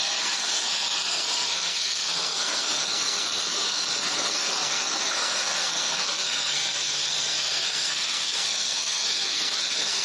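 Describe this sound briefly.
CNC plasma cutter's torch cutting through metal plate: a loud, steady hiss of the plasma arc, with a faint low hum underneath.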